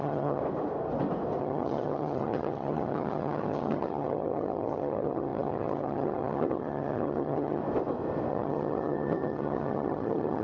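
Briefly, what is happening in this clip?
JR KiHa 100 diesel railcar running along the line, heard from on board: a steady rumble of wheels on rail and engine, with the click of rail joints. A faint high-pitched squeal comes and goes.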